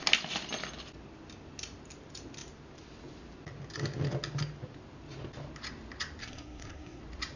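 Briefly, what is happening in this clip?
Small metal parts clicking and clattering against an aluminum camera cage as a shoe mount and hex key are handled and fitted.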